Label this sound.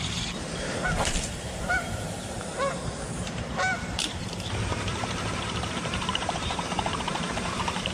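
goose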